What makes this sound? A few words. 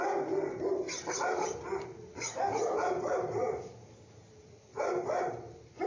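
dog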